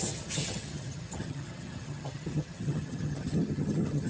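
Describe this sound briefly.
A passenger train's sleeper coach running on the rails, heard from its open doorway: a steady wheel rumble full of quick rail-joint clicks.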